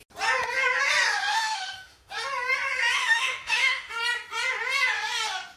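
A pet animal's long, high-pitched cries: two drawn-out calls, the second longer, with a wavering pitch.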